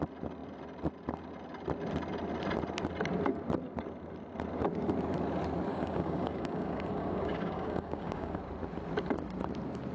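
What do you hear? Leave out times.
Wet-road traffic noise heard from a bicycle in the rain: a steady hiss of tyres on wet pavement and running car engines, with many sharp ticks throughout.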